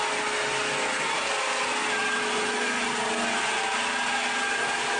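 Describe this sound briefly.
ILIFE W90 cordless wet-dry floor vacuum running in dry mode as it is pushed across the floor.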